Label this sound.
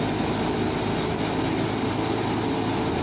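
model thresher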